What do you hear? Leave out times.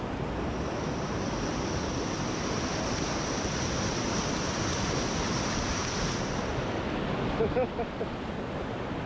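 Steady rush of whitewater in river rapids, with wind buffeting the microphone.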